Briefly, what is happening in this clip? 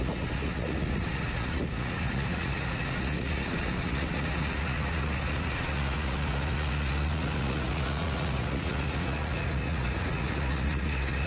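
Heavy diesel engines of a Liugong wheel loader and a Mitsubishi Fuso dump truck running, a dense, steady rumble.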